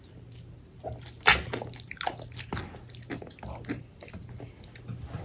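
Eating fried chicken: irregular crunches and chewing of the crispy coating, with one sharper, louder crunch about a second in.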